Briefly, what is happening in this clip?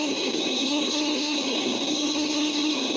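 An RC crawler's onboard sound module playing a simulated truck engine, its pitch rising and falling with the throttle as the crawler works through mud.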